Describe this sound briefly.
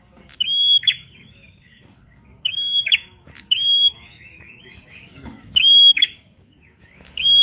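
Caged prenjak, a rufous-headed tailorbird, calling loudly.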